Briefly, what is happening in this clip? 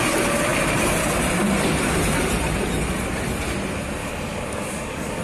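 Heavy dump trucks driving on a gravel road.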